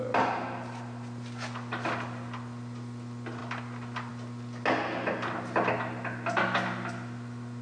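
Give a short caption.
Sharp metal clunks from a Kingston HJ-1700 lathe's headstock and 3-jaw chuck as they are handled by hand.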